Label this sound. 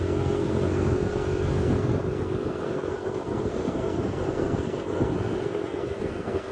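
motor scooter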